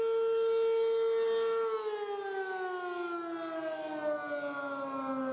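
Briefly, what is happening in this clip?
ACA P-10 single-tone rotating electromechanical siren sounding the attack (wail) signal.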